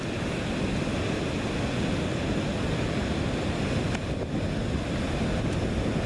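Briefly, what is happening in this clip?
Heavy surf breaking over a rocky reef and pouring off it in white cascades: a steady, dense rush of waves, with wind buffeting the microphone.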